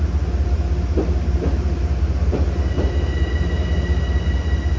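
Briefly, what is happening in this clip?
A train running through the station.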